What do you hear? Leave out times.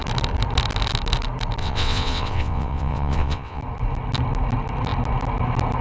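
Wind rushing over the bike-mounted action camera's microphone and tyres humming on the asphalt as a road bike rides at about 20 mph. It is a loud, steady, low rumble, broken by frequent short clicks and knocks.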